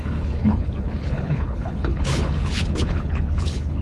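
Water lapping and splashing against the hull of a drifting fishing boat, with several short splashes between about two and four seconds in, over a steady low rumble.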